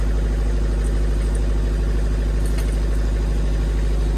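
Marine diesel engine running steadily at idle in the enclosed engine room, a constant low hum with an unchanging pitch.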